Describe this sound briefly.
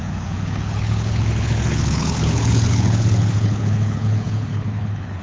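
A motor vehicle driving past.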